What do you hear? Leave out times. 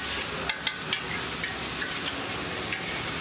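Metal spatula blade striking and scraping a large flat iron griddle as scrambled egg is chopped.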